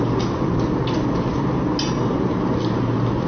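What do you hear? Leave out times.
Close, wet eating sounds as a meal of rice and fish curry is eaten: chewing and lip smacking with scattered small squelches and clicks, over a steady low hum.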